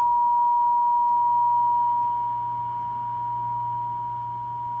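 A steady, high test tone with a low hum beneath it, played through the speaker of a 1960s General Electric C-510a tube clock radio fed from a signal generator during RF trimmer alignment. The tone and hum grow somewhat quieter about two seconds in as a trimmer is adjusted.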